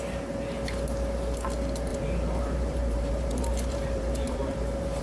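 Scattered small clicks and handling noises as gloved hands work a tire around an electric scooter's hub motor, over a steady low hum with a faint steady tone.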